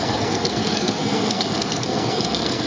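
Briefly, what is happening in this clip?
G-scale model passenger train rolling along its garden-railway track, its wheels running with a stream of light clicks over the rails.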